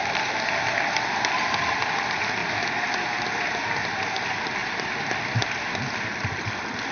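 Audience applauding, steady and fairly quiet, easing off slightly near the end.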